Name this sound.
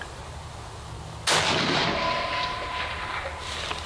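rifle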